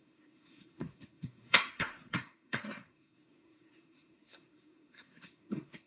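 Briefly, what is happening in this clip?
Cardstock being folded along its score lines and creased with a bone folder: three spells of short crackling rubs and taps of paper, with a faint steady hum under them.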